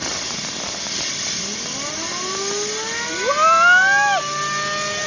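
Compressed air hissing from an air-compressor blow gun aimed at a fidget spinner, starting suddenly a quarter second in. A whine from the spinner rises in pitch as it spins up, loudest around four seconds in, then holds steady under the hiss.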